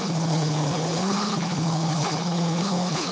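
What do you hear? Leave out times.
Suzuki GSX-R750 sport bike's inline-four engine running at low revs, revved up and let back down several times.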